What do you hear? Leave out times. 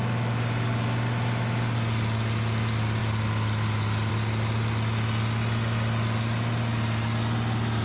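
Farm machinery engine running steadily at constant speed with a deep, even hum.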